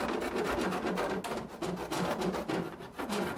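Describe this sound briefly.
Hand file rasping in rapid strokes along the trimmed edge of a plastic Jeep Wrangler OEM fender flare, smoothing off uneven cuts and loose bits.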